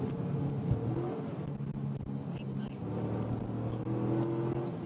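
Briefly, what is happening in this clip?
A 4th-generation Camaro's LS1 V8 heard from inside the cabin, pulling and backing off again and again through a slalom run, its pitch rising and dropping repeatedly.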